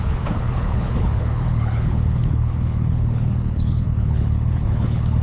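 Road traffic at a city intersection: a steady low rumble of car engines. A brief high-pitched tone sounds about three and a half seconds in.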